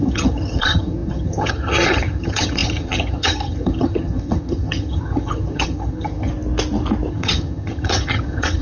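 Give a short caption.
Close-up chewing and biting of fried fish eaten by hand, with many short, crisp clicks and smacks at an irregular pace, over a faint steady hum.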